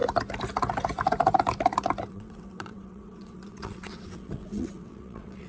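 Blowing through a paper straw into a cup of paint bubble mix: a fast, crackling bubbling that stops a little over one and a half seconds in, followed by a few faint clicks.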